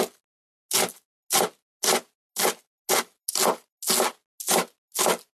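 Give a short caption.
Knife chopping on a cutting board.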